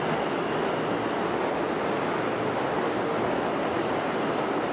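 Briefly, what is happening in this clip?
R160A subway train accelerating out of the station.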